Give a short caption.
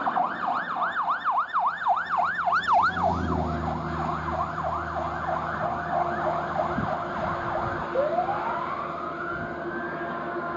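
Fire engine siren in a fast yelp, growing louder as the 2005 Freightliner/American LaFrance pumper approaches and passes.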